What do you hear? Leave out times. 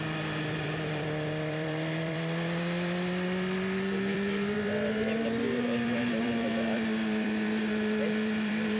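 BMW S1000RR's 999 cc inline-four with an Akrapovič exhaust, revved several times at a standstill, the pitch sweeping up and down.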